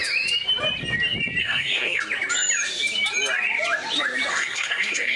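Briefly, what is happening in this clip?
White-rumped shama (murai batu) singing without a break in a fast, varied stream of whistled and chattering phrases.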